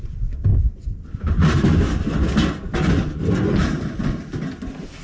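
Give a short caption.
Large tool chest hauled up by a rope and lifted onto a boat's deck: scraping, clattering and repeated knocks and bangs against the hull and deck.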